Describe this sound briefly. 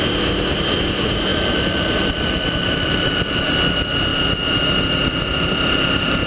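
Motorcycle engine running while riding.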